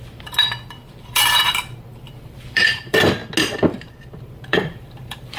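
Metal kitchenware clinking: a metal measuring cup and utensils knock against a stainless steel mixing bowl. There are about six sharp clinks, one of which rings briefly about one and a half seconds in.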